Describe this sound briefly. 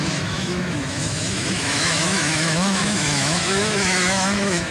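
Several two-stroke 125cc motocross bikes racing past, their engines revving up and down over one another.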